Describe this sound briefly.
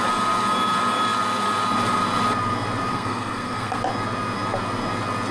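Electric meat grinder with a strainer attachment running steadily, pressing cooked rose hips and tomatoes to separate the pulp from the seeds.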